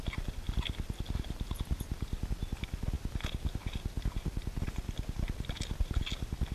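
Dog eating broken crackers off the ground right at the microphone: rapid, steady chewing with small crunching clicks.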